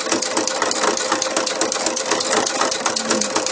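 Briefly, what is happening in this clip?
Brother sewing machine with a ruffler foot attached, running steadily while stitching and gathering fabric: a rapid, even mechanical ticking over a steady motor hum.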